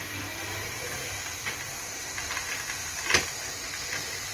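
Battery-powered Hape toy locomotive running very quietly on wooden track, a faint steady whir with a few light clicks; the sharpest click comes about three and a half seconds in.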